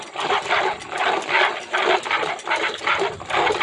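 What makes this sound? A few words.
milking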